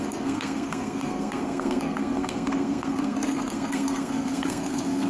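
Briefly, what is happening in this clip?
Garlic-butter sauce bubbling and crackling in a frying pan of crabs, with many small pops and clicks as raw shrimp are laid in, over a steady low hum.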